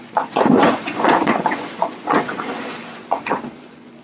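Tissue paper rustling and crinkling in irregular bursts as it is pulled out of a paper gift bag.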